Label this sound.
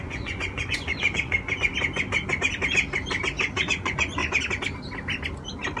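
ducklings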